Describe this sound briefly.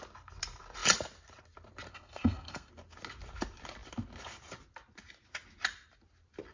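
Cardboard packaging being handled: the flaps and sides of a stiff white card box rubbing and scraping open.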